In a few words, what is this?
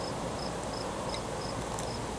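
insect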